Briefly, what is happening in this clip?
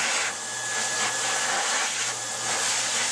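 Dog grooming dryer blowing a steady rush of air with a thin whine over it.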